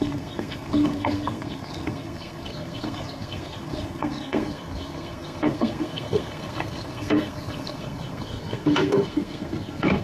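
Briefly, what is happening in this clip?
Wooden spatula knocking and scraping in a nonstick wok of simmering curry sauce around a whole fish.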